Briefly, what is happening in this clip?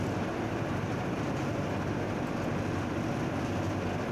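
Diesel locomotive engine running steadily under power, with the train running along the track, heard from inside the driver's cab of a GE CM22-7i diesel-electric locomotive.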